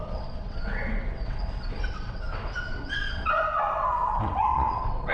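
A dog making a string of high yips and whines, with three louder cries that fall in pitch in the second half.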